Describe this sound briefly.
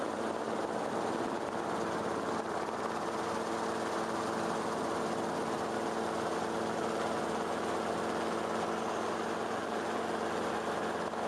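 Steady hum of the rotors of the aircraft filming from overhead: several unchanging tones over a rushing hiss, with no change as the boat below turns and moves away.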